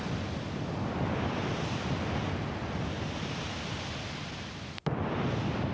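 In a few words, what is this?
scuba regulator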